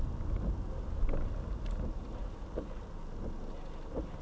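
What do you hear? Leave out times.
Car cabin as picked up by a dash cam: a low road and engine rumble.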